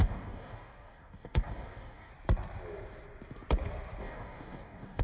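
Basketball dribbled on a gym floor: five separate bounces, about one a second.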